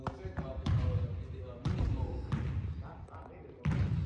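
A basketball bouncing on a hardwood gym floor: four separate bounces, roughly a second apart, echoing in the large hall.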